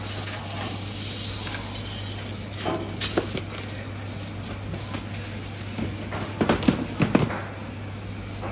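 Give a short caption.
Crushed ice clinking and crunching as it is tipped from a metal scoop into a ceramic dish and pressed flat by a gloved hand.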